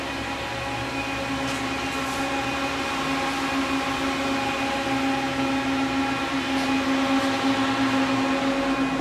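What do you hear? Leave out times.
Steady electrical and fan hum of a Fadal VMC 15XT CNC vertical machining center, heard with its electrical cabinet open. Several constant tones sit over an even whir.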